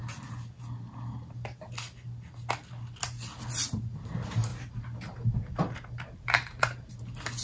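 Small craft scissors making faint, irregular snips as they trim chipboard and paper, with light rustling of the paper being handled.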